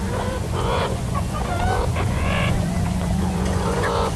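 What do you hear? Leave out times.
Wild animals in the reed marsh calling.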